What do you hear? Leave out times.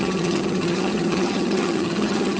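Air-cooled Volkswagen Beetle flat-four running loud through a baffle-less stinger exhaust just after its first start in over eight years, its engine speed wavering unevenly. It runs only on fuel squirted by hand from a bottle into the bad carburettor.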